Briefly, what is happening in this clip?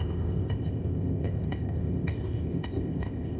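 Metal fork and spoon clinking against ceramic plates and bowls while eating: scattered light clinks.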